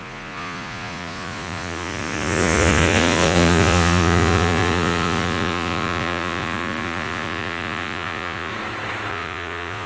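A road vehicle, most likely a car, passes close by. Its engine and tyre note rises, drops in pitch as it goes past about two and a half seconds in, then fades slowly.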